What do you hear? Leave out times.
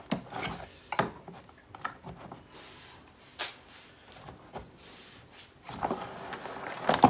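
Hollow knocks and clatter from a plastic vacuum cleaner body being handled and turned over on a workbench, with a screwdriver tapping the plastic.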